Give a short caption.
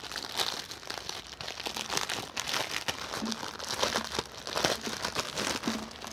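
Clear plastic packaging bags crinkling and rustling as hands open them and handle the contents.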